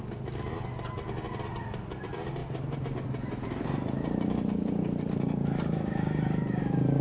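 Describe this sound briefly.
Motor vehicle engine running close by.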